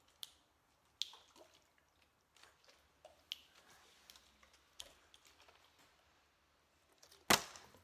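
A part-filled plastic water bottle being tossed in a flip, with small taps and handling noises, then hitting the table with one loud knock about seven and a half seconds in. A couple of lighter knocks follow as it fails to stay upright.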